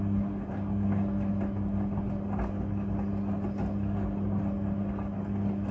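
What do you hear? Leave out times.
Midea front-loading washing machine on its wash cycle: a steady motor hum with wet clothes tumbling and dropping inside the drum.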